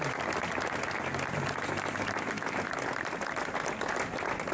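Applause from a small group of people, with individual hand claps distinct.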